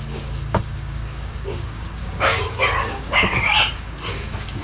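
Tractor engine idling with a steady low hum. A single sharp knock comes about half a second in, and a few short animal cries come between about two and three and a half seconds in.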